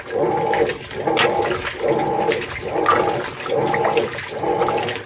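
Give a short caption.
Whirlpool Cabrio top-load washer agitating a load in deep water.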